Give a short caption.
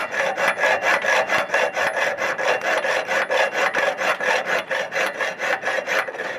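Piercing saw cutting through a metal tube held in a vise, with fast, even back-and-forth strokes.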